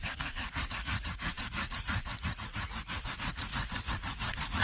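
Small hand saw sawing through roots in the soil of a dig hole: quick rhythmic rasping strokes, several a second, with no break.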